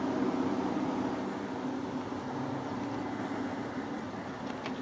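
Steady low mechanical hum of distant engines, holding a few low tones without change.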